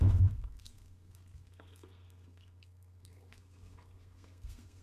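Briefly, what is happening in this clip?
A man biting into and chewing a slice of crispy thin-crust pizza, with crunching.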